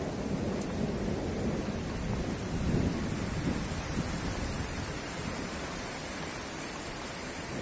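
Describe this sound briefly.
Strong wind rushing through oil palm fronds and buffeting the microphone.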